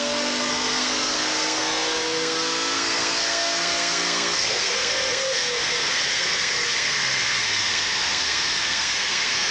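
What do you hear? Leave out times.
Infiniti G35's V6 engine revved while it is being tuned.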